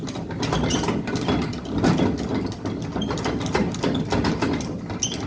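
A horse float's jockey wheel being wound up by its crank handle, the screw mechanism turning with a steady run of mechanical clicking.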